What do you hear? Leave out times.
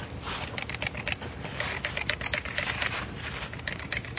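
Manual hand clippers snipping through goat hair: a fast, irregular run of short clicks as the blades are squeezed again and again.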